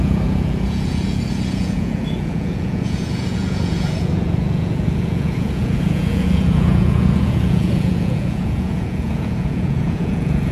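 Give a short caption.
Electric locomotive running light through the yard, a steady low hum and rumble.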